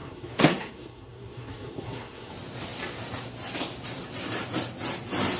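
A single knock about half a second in, then faint scraping and rubbing on the top of a cardboard shipping box as its taped seam is opened, with a few light taps.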